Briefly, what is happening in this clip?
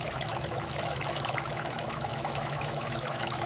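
Tiered outdoor floor fountain running: water trickling and pouring steadily from bowl to bowl, with a steady low hum underneath.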